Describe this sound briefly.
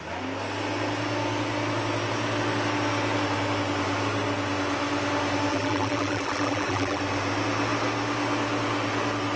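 Two Hoover Turbopower upright vacuum cleaners, a U2716 Boost (not on boost) and a U2798, switched on together and running steadily with a motor hum and whine.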